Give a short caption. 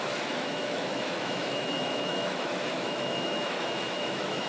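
Industrial forge furnace running: a loud, steady roar with a high whine and a lower hum held throughout.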